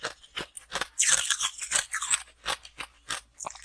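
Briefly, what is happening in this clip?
Biting and chewing chunks of freezer frost: crisp, crackly crunches in a dense run.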